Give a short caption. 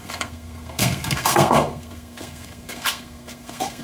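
Foam packing corners being pulled off a boxed dishwasher and set down: scattered knocks and rubbing scrapes, with a faint steady hum underneath.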